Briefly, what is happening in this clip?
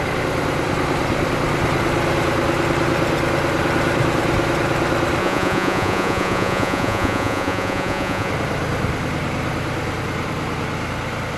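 Tractor engine running steadily at low speed while it pulls an inter-row weeder through the soil.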